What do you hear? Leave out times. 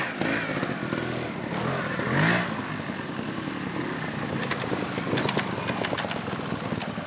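A GasGas trial motorcycle's engine revving up and down in repeated blips of throttle as the bike is ridden over rocks, its pitch rising and falling again and again.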